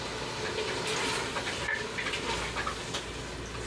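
Mutton sizzling in oil in an aluminium pressure cooker as it is fried on high heat and stirred with a wooden spoon, a steady crackle with a few light ticks.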